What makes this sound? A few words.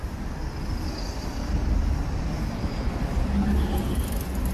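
traffic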